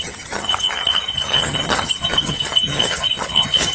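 Kangal dog being walked on a metal chain leash over brick paving: an irregular run of footsteps and chain clinks, two to three a second.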